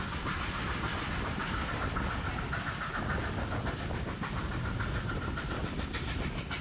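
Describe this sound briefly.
Passenger train hauled by steam locomotive 3801 running along the line: a steady rumble and clatter of wheels on the track.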